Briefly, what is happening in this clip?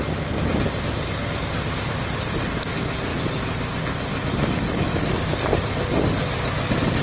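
1974 International Harvester L800 truck engine running, growing louder as the truck comes closer.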